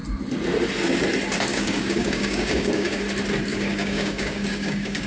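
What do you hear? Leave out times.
Bachmann Rusty model locomotive's small electric motor whirring steadily as it pulls its wagons along the track, with fine rapid clicking from the running gear and rails.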